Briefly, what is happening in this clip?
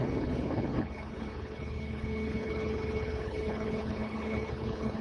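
Backhoe dredger's machinery running with a steady drone, over heavy rushing and splashing water as the loaded bucket rises out of the sea.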